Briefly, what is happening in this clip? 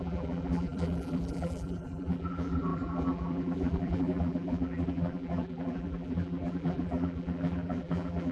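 Freight train running past at speed: a continuous rolling rumble with rapid clickety-clack of wheels over the rail joints, and brief high wheel squeals a few times.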